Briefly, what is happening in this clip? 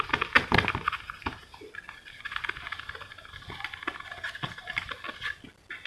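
A polishing cloth rubbed quickly back and forth over a hard-plastic model car body with medium-grade polishing compound, a scratchy scrubbing in long spells. A few sharp clicks come in between.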